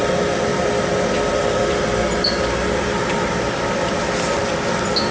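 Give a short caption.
A steady background hum, like a fan or machine running.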